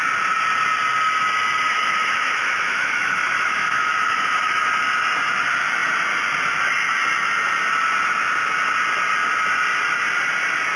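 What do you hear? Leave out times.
Model freight train rolling past on layout track.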